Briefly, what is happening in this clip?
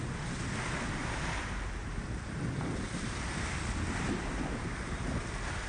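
Wind buffeting the microphone over the steady wash of open-sea waves, a fluctuating rush with no clear tones.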